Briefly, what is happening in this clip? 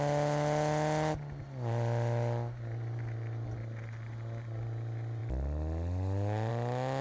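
1996 Mazda Miata's 1.8-litre four-cylinder engine and exhaust pulling hard. The revs climb and drop back sharply several times.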